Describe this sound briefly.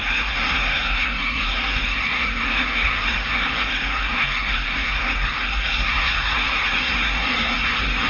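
Electric motor and propeller of a radio-controlled Cessna 185 floatplane model in flight, a steady drone with a rush of air.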